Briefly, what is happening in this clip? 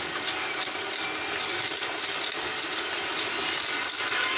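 Hands rubbing and leafing through the paper pages of a thick handbound book on a wooden table.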